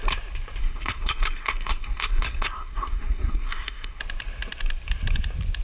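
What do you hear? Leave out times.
Paintball markers firing rapid strings of shots.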